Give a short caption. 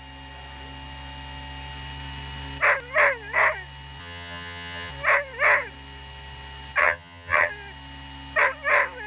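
Labrador barking repeatedly, about fifteen short sharp barks in groups of one to three, over a steady background whine.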